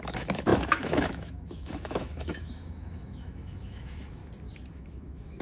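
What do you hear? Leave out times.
Gloved hands handling paper seed packets and brushing through potting soil while sowing carrot seeds.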